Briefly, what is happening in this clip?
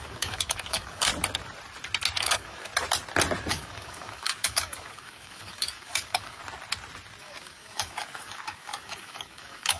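Irregular small metallic clicks and clinks as the open action of a Schmidt-Rubin G1911 straight-pull rifle is handled.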